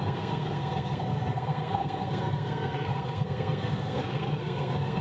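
Large waste-oil burner firing into a steel drum furnace, melting scrap aluminium: a loud, steady rush of flame and forced air with a low, flickering drone and a faint higher tone over it.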